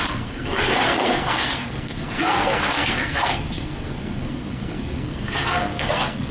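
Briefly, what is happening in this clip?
Water sloshing and lapping in a long acrylic wave tank as a single wave runs back and forth along it, with faint, irregular splashes.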